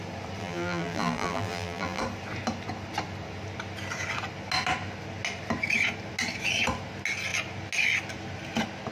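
Metal ladle stirring thick cooked khichdi in a pressure cooker pot, knocking against the pot's sides and rim in sharp clinks. There is a stretch of scraping in the second half.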